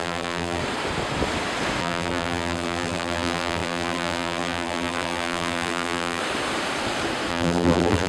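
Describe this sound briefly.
Mediterranean surf breaking and washing over low rocks in a steady rush, with wind blowing across the microphone.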